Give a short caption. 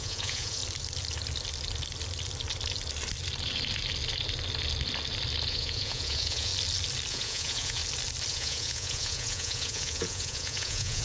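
Milkfish (bangus) and eggplant sizzling steadily as they cook.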